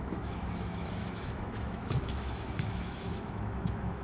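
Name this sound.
boat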